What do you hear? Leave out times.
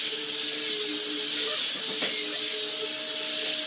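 Electric angle grinder fitted with a sanding disc running steadily, sanding the slats of a wooden lattice sphere: a constant motor whine over a hiss of abrasive on wood, broken by a few short sharp clicks.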